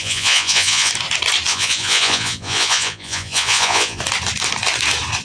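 Foil-lined plastic snack wrapper crinkling and tearing as hands open it and pull out wafer rolls: a dense run of crackles with a few brief pauses.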